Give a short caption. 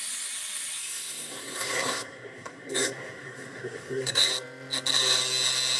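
An angle grinder's cut-off wheel slicing through a steel bolt clamped in a vise, a steady high hiss.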